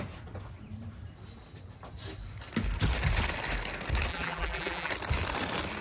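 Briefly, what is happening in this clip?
Paper rustling and crinkling as a raw duck is handled on parchment paper.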